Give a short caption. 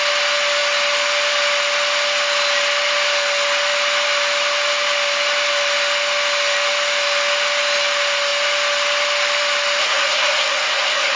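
Dremel rotary tool running at a steady speed, its small grinding wheel grinding the profile into a steel scratch-stock cutter blade: a constant motor whine over the hiss of grinding.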